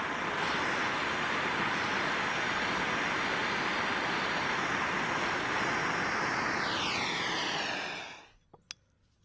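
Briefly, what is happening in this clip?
MAP-gas torch flames burning with a steady roaring hiss while heating a gold bead in a graphite mould to melt it into a bar. The first stretch is several torches firing into a small ceramic-fibre furnace.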